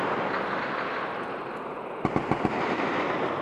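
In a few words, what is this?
machine gun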